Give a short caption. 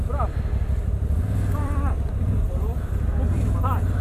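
CFMoto 1000 ATV's V-twin engine running steadily at low revs as the quad crawls up a steep, rutted dirt gully. Faint voices call out over the engine.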